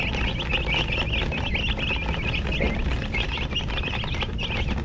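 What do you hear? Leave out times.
A flock of domestic chicks peeping continuously: many high-pitched chirps overlapping in a steady, unbroken chorus.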